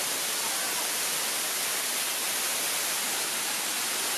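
Multi-tiered waterfall pouring over wide rock ledges: a steady rush of water.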